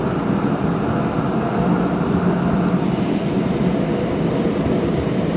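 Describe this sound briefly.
Busan Metro Line 3 train running on the rails: a steady noise of wheels and rails with a low hum and a few faint clicks.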